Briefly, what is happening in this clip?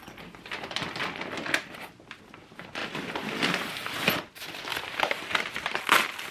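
Plastic grocery packaging and bags crinkling and rustling in irregular bursts as groceries are unpacked by hand from a bubble-wrap-lined delivery bag.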